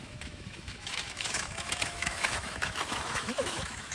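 Skis scraping and hissing over hard, slushy snow, loudest from about a second in. A few bird calls are heard faintly near the end.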